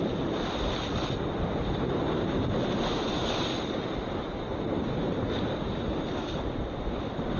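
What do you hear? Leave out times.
Sea waves washing against a rocky shore in surges that rise and ease, with wind buffeting the microphone.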